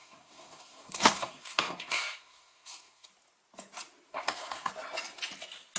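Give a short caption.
Homemade foam-board seismometer model being shaken by hand: its frame, skewer and pen pendulum weighted with a nut rattle and click.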